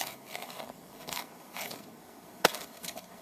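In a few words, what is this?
snow shovel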